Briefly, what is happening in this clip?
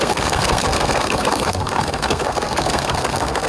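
Sealed plastic drink pouch shaken hard by hand: water sloshing inside with a fast, continuous crinkling of the pouch, as the lemon energy-drink powder is mixed in.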